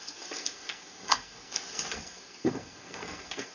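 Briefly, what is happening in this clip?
Footsteps climbing bare wooden stairs.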